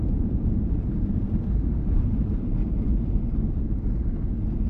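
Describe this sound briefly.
Cabin noise of a Ryanair Boeing 737-800 rolling out on the runway after landing: a loud, steady low rumble from the engines and the wheels on the runway.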